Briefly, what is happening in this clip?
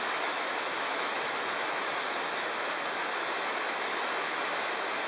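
Waterfall pouring down a narrow rock canyon.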